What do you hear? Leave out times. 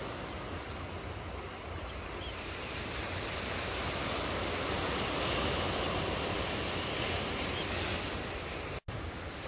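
Sea waves breaking and washing over a rocky shore.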